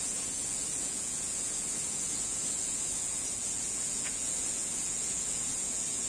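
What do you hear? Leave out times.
Multitest MT2168 IC test handler running: a loud, steady machine hiss with a strong high-pitched band, and a few faint clicks of its mechanism.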